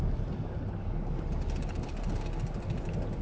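Wind buffeting the microphone aboard a fishing boat on the lake: a rough, uneven low rumble.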